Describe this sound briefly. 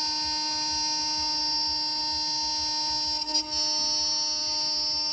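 2.2 kW, 24,000 rpm CNC router spindle milling a pocket in 20 mm aluminium plate with a small end mill: a steady high whine of spindle and cutter.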